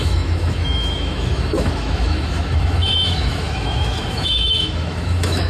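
Cardboard scooter box being pulled open by hand: flaps and packing tape tearing and rustling, with a few sharp clicks and three short high squeaks, over a steady low rumble.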